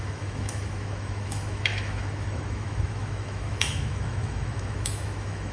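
Macaques eating snacks: a handful of short, sharp clicks and smacks of chewing and handling food, about five spread over a few seconds, over a steady low hum.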